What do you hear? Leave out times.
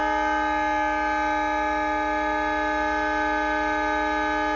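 Horn of a Pakistan Railways GMCU-15 diesel-electric locomotive, No. 4910, sounding one long, steady blast: the initial departure whistle, signalling that the train is about to leave.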